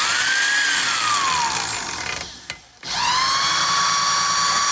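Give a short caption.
Corded electric drill spinning a small wind generator's shaft, a steady high motor whine at about 1,660 rpm.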